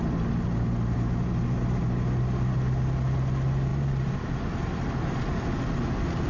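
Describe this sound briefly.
Volkswagen 2-liter four-cylinder engine and road noise heard inside the cabin while driving.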